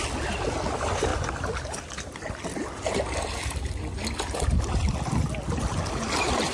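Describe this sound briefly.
Seawater lapping and trickling among rocks at the shoreline, with wind on the microphone and scattered rustling and clicks of handling.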